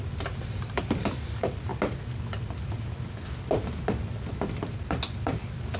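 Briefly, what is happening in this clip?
A spoon stirring a gel-like glue-and-shampoo slime mixture in a clear plastic tub.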